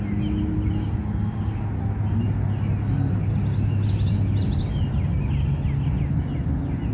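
Birds chirping, with a cluster of quick high calls in the middle, over a steady low hum.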